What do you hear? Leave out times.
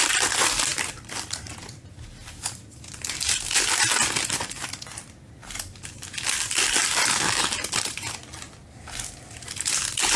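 Foil trading-card packs being torn open one after another.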